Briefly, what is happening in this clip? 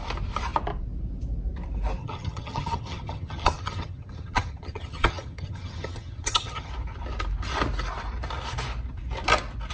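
Paper and cardboard packaging rustling and scraping as it is handled, with several sharp clicks and taps scattered through.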